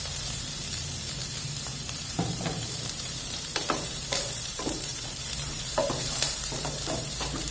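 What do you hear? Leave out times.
Chopped onions, green chillies and peanuts frying in a little oil in a nonstick pan, a steady sizzle, while a wooden spatula stirs and scrapes the pan in frequent short strokes: the tempering (tadka) stage of bread upma.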